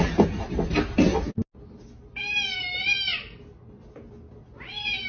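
A cat meowing twice, each a long drawn-out call about a second long with a wavering pitch. Before the meows comes a noisy clattering with clicks that cuts off abruptly about one and a half seconds in.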